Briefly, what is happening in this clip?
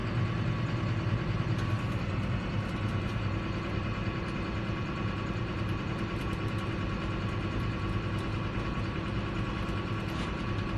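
John Deere 7530 tractor's six-cylinder diesel engine running steadily as the tractor drives slowly, heard from inside the cab.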